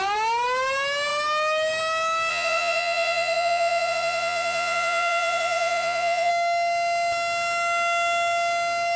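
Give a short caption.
Siren sounding the signal to break the Ramadan fast.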